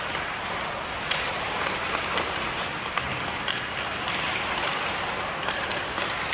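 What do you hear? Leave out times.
Hockey skate blades carving and scraping across rink ice in a steady hiss, with sharp clicks now and then as the stick blade handles the puck.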